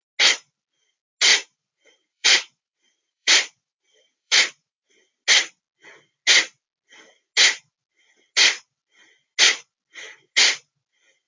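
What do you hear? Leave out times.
Kapalabhati breathing: short, forceful exhales through the nose, each pushed out by pulling the abdomen back toward the spine.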